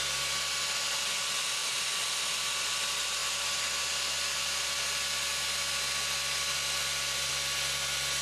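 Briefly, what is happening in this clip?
Rotary polisher running steadily while compounding car paint.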